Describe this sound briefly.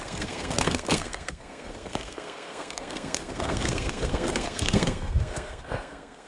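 Irregular crackling and rustling of dry branches and twigs underfoot, with scuffs and knocks; no engine running.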